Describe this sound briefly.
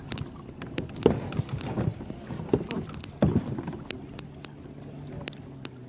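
Kayaks rafted together on the sea.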